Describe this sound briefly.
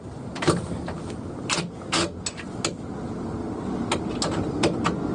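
Metal hand tools, a 17 mm socket among them, clinking and knocking at irregular intervals.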